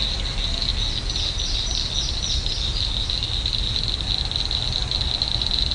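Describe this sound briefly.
Steady chorus of calling insects: one continuous high-pitched trill.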